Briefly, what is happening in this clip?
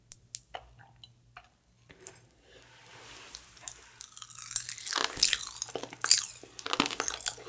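Close-miked chewing of soft, sticky glutinous rice cake: irregular wet smacks and mouth clicks.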